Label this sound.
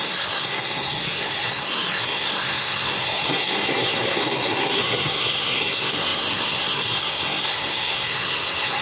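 electric drill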